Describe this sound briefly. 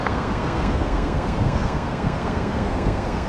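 Sea surf washing onto the shore, with wind buffeting the microphone in a steady, fluttering low rumble.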